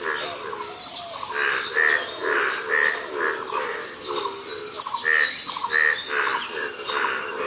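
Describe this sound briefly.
Forest bird chorus: several birds calling and singing at once.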